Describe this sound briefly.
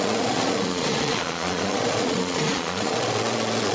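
Used Cummins 5.9L 12-valve inline-six diesel being run in on a test stand, its throttle worked by hand at the injection pump: the engine speed dips and climbs a couple of times.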